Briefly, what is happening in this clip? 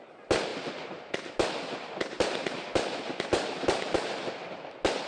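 Fireworks display.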